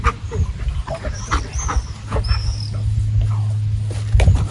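Belgian Malinois giving a few short, high-pitched whines, with a single thump near the end.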